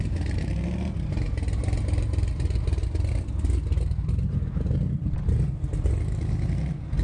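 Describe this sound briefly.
Twin-turbo 406 small-block Chevy V8 in a 1977 Camaro, not yet tuned, being started.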